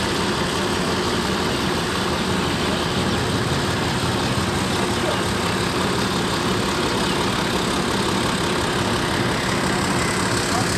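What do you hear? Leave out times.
Diesel engine idling steadily.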